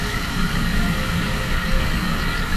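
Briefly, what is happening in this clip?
Motorcycle running steadily at riding speed, a continuous low engine sound with no revving or gear changes.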